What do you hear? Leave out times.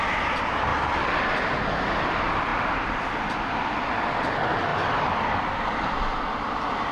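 Steady outdoor ambient noise: an even hiss with no distinct events or tones, broken only by a few faint ticks.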